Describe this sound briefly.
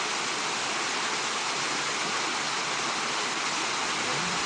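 Water pouring down a small artificial rock waterfall, making a steady rushing splash.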